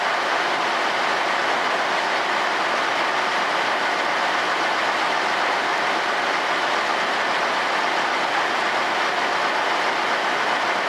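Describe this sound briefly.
Loud, steady machinery noise running without change, with no distinct knocks or pitch: the unloading of a wood-chip trailer.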